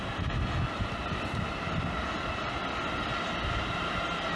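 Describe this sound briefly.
Siemens Vectron electric locomotive approaching slowly at the head of a container train: a steady drone with a faint held tone and uneven low rumbling.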